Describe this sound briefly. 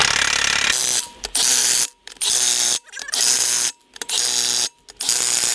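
Cordless Milwaukee impact wrench hammering nuts down on a two-piece split-rim military truck wheel, tightening the halves against the O-ring.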